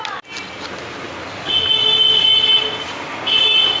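A high-pitched buzzing tone sounds twice, first for over a second and then briefly near the end, over faint room noise; a short click comes just before.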